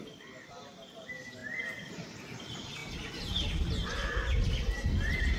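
Birds calling, with short rising calls repeating every second or two. From about halfway a low rumble on the microphone comes in and grows louder than the calls.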